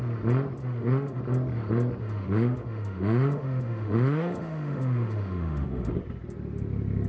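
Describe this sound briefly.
Toyota 1JZ-GTE turbocharged inline-six breathing through a new titanium cat-back exhaust and dump pipe, loud and echoing in a garage. It fast-idles just after starting.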